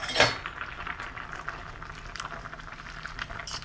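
A pot of penne pasta bubbling at a boil on an electric stove, a steady fine crackle, with one sharp metal clank about half a second in.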